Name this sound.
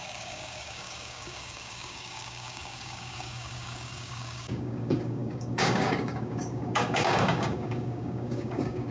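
kitchen tap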